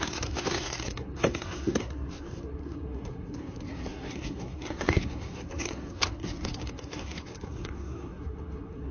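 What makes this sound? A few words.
tissue paper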